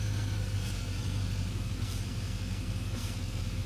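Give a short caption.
Chevrolet Silverado pickup engine idling steadily under the open hood, with a faint whine that wavers slightly in pitch.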